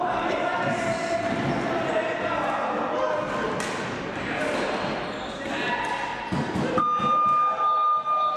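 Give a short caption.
Floorball play echoing in a large sports hall: players' shouts and calls with frequent knocks and clacks of sticks, ball and feet on the wooden floor.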